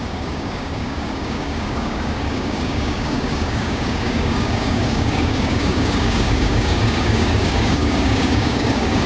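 China Railway DF11 diesel locomotive hauling a passenger train through the station without stopping. The rumble of its engine and wheels grows louder as it approaches, then holds as it passes. Wheel clicks over the rail joints come near the end.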